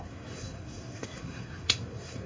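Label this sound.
pen on paper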